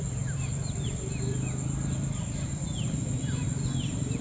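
Many birds chirping together, short falling calls several times a second, over a steady high-pitched insect drone and a low steady hum.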